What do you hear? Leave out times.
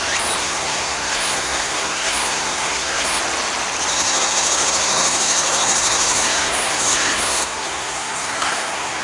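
Insects calling in woodland.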